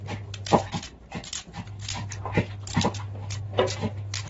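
Close-up eating sounds: irregular short crunching and smacking clicks of food being chewed and torn, over a steady low electrical hum.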